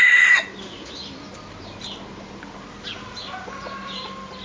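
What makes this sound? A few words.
chickens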